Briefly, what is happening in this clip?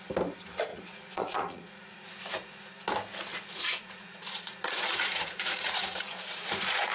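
Small plywood storage bins knocked and set down on a wooden bench, with a load of screws rattling and clinking inside one bin in three longer rattles. A faint steady hum runs underneath.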